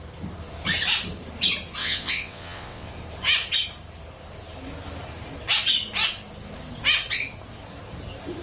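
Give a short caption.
A bird giving short, sharp high chirps over and over, in irregular clusters of two or three.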